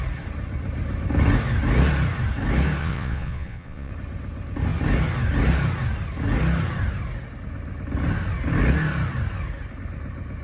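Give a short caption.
1999 Yamaha Virago 535's air-cooled V-twin engine revved on the stand in neutral: repeated throttle blips.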